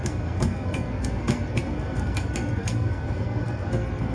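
Kitchen tongs clicking and tapping lightly, two or three times a second, as they press thyme and salt onto raw lamb chops on a wire cooling rack, over a low steady hum.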